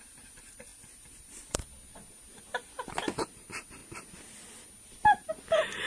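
Light clicks and knocks of a phone being handled and moved, then, about five seconds in, a young woman's breathy giggling that grows louder near the end.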